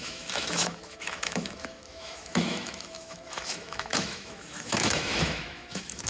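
Sharp plastic knocks and clicks, irregularly spaced, with a denser rustling burst about four and a half seconds in: tape and plastic trim being pulled off a crashed car's front bumper and fender.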